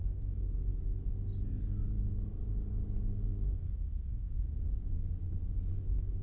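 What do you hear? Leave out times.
Car driving on a wet road, heard from inside the cabin: a steady low rumble of engine and tyres, with the engine note rising and falling several times.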